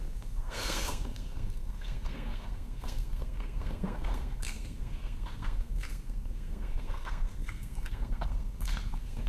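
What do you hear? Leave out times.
Close-miked eating sounds: slurping ramen noodles in broth and chewing with wet mouth clicks and smacks.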